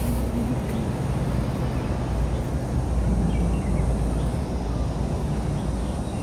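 Steady low rumble of outdoor background noise, with a brief hiss right at the start and a few faint high chirps about halfway through.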